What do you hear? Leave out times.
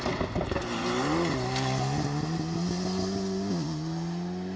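Rally car engine revving hard.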